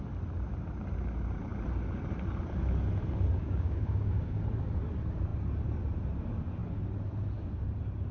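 Outdoor street ambience: a low, steady rumble that swells a little about two and a half seconds in.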